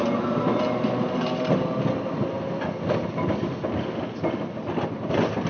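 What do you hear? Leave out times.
Sapporo City Tram 3300-series streetcar running past.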